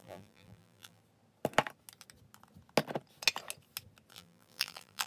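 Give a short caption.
Small metal pet-food tins clinking and tapping against each other and the tabletop as they are handled, stacked and set down. Sharp clicks come in irregular clusters with short pauses between them.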